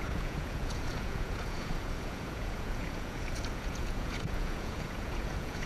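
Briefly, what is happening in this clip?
Kayak paddle blades dipping and pulling through choppy seawater, with irregular small splashes and water slapping against the plastic hull of a sit-on-top kayak.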